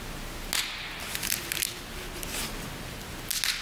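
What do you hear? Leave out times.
Large communion wafer being snapped into pieces by hand.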